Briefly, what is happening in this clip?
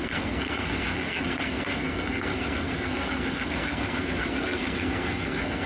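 Four-day-old German Shepherd puppies suckling at their mother's teats.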